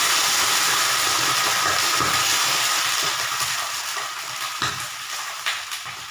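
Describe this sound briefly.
Hot oil tempering in a frying pan sizzling loudly as liquid hits it.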